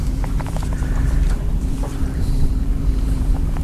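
Steady low hum and rumble aboard a small fishing boat, with a few faint light knocks.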